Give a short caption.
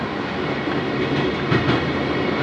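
Nankai Shiomibashi Line train heard from inside the car as it pulls away.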